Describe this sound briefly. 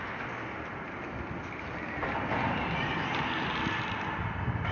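Street traffic on a busy city road.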